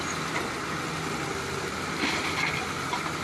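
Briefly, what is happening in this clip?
Heavy diesel construction machinery running steadily.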